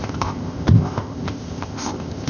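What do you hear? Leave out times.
Newborn pit bull terrier puppies nursing at their mother: many small clicks and rustles over a steady low hum.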